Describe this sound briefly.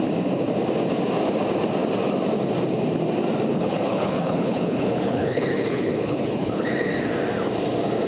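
Steady rumble of the Switchback wood-and-steel hybrid roller coaster's train running along its track.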